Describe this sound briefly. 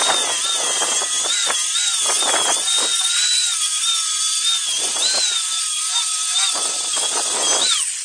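DeWalt angle grinder running with a high whine, its disc grinding down a welded steel bracket on a rear axle housing; the pitch wavers and sags as the disc bites into the metal.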